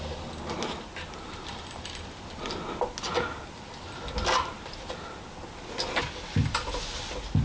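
Light clicks and taps of a metal-and-plastic air-compressor pressure switch being handled and fitted onto its fitting on the tank, with one sharper knock about halfway through.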